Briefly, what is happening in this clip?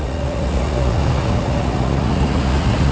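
Steady low background rumble.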